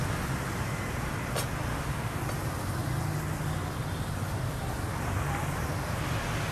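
Steady low rumble of street traffic, with one sharp click about a second in.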